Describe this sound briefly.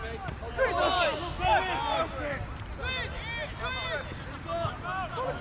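Footballers shouting and calling to each other across an open grass pitch during play.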